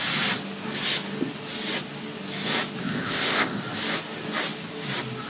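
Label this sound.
airbrush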